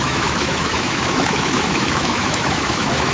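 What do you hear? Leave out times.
Steady splashing and trickling of water streaming down into a swimming pool, with a few sharper splashes as a swimmer moves through it.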